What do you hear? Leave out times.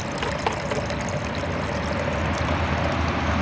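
Small garden fountain's water trickling and splashing onto its turning plastic water wheel, steady throughout, with a low steady hum underneath.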